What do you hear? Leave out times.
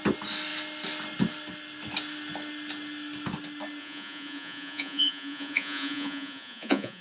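Cordless wet/dry shop vacuum running steadily, with repeated knocks and clatters as the nozzle works around inside the boat's deck compartment.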